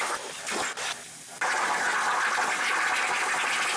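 CNC plasma table torch cutting steel sheet: a steady hiss that starts about one and a half seconds in, after a few short puffs of hiss.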